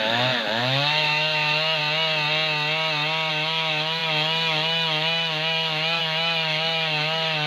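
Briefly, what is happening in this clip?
Stihl MS 382 two-stroke chainsaw running at high revs, cutting through big timber.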